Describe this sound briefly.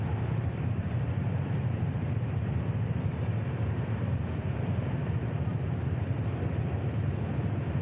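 City street traffic heard while riding along with it: a steady, loud low rumble of engines and wind.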